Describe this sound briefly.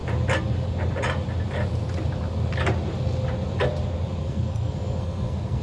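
Hyundai crawler excavator's diesel engine running steadily under load with a steady whine, while many irregular sharp cracks and knocks sound as its grapple and forks tear out brush, trees and stumps.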